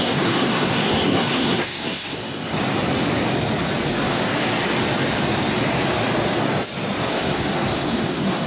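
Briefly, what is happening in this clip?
Steady, even noise of a factory assembly hall, much of it from large wall fans running, with no distinct knocks or tools standing out.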